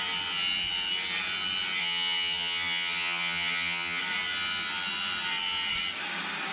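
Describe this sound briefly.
Angle grinder cutting metal, running under load with a loud, steady grinding noise.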